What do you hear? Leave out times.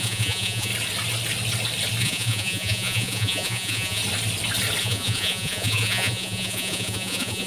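Flour-coated chicken pieces deep-frying in hot oil in a wok: a dense, steady crackle and sizzle of bubbling oil.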